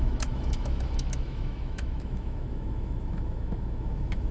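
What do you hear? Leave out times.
Steady low rumble of a vehicle engine running at idle.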